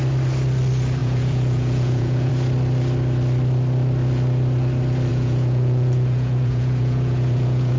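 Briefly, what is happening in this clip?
115 hp Yamaha outboard running steadily at cruising speed, with a loud low drone heard from inside the boat's pilothouse.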